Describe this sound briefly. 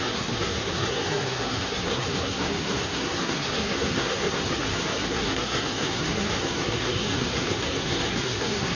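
Vamatex rapier weaving looms running on a mill floor.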